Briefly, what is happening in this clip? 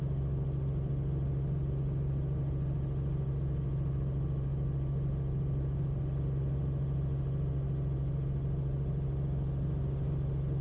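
Helicopter in steady flight heard from inside the cabin: a loud, unbroken drone of engine and rotor with a strong low hum.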